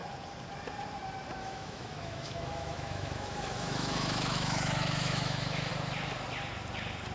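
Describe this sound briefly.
A motor vehicle passing by.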